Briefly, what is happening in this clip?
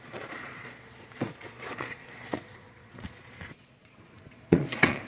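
A spatula folding thick chocolate sponge batter in a plastic bowl: soft wet scraping with light taps against the bowl.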